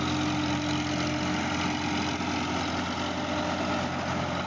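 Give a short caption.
Sonalika DI-50 RX tractor's diesel engine running steadily under load as it ploughs through a flooded, muddy field.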